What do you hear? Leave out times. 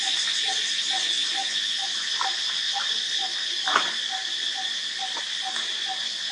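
Steady high-pitched drone of insects in the trees.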